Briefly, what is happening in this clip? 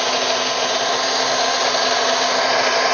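Electric mixer grinder (mixie) running steadily at full speed, its blades grinding a thick chutney in the jar, with a steady motor whine.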